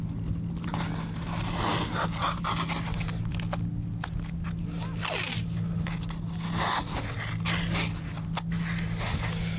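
T-shirt fabric rubbing and brushing against the camera's microphone: irregular scraping, rustling swishes and a few sharp clicks of handling noise, over a steady low hum.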